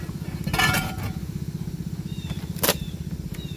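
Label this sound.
engine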